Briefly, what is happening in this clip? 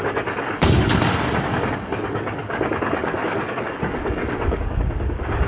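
Armored tracked vehicles running with a dense, steady rattle of engine and tracks.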